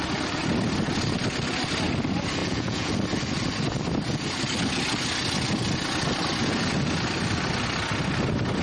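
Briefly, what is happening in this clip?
Steady rumble of a car driving slowly, heard from the open car window, with wind buffeting the camcorder microphone.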